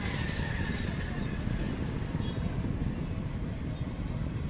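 Steady low rumble of background noise, with a sharp click right at the start.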